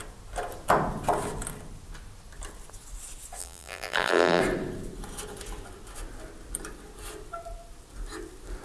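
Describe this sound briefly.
Handling noises of a thin steel repair panel being held and positioned against a car body: light scrapes, rustles and small clicks.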